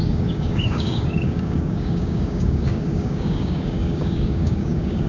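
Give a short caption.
Outdoor ambience.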